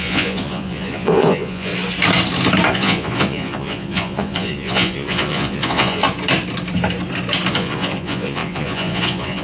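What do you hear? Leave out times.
A string of irregular clicks and knocks.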